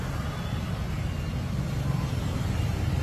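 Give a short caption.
Steady low rumble of road traffic passing on the street.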